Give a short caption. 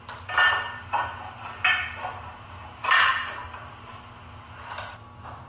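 Steel square tubing clanking and knocking against Stronghand Tools 3-axis corner vises as a frame is set into the jaws and clamped: a string of sharp metallic clanks and clinks.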